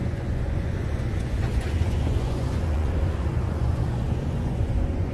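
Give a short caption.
Steady low vehicle engine rumble.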